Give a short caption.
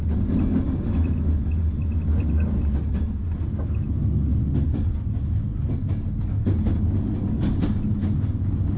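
Passenger train carriage running at speed on the rails, heard from inside: a steady low rumble with scattered clicks from the wheels over rail joints.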